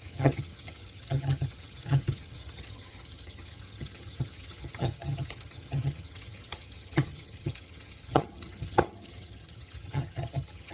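Bacon sizzling steadily in a skillet, with irregular knocks and scrapes from a knife cutting kernels off an ear of corn against a metal bowl.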